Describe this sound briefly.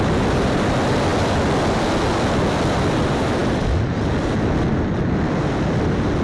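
Radio-controlled powered glider in flight, heard from a camera on its wing tip.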